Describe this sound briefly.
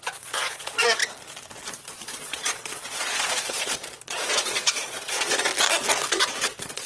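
Latex 260 modelling balloon rubbing and squeaking against itself and the hands as it is twisted and bent into a pony, in irregular spurts with a few short pauses.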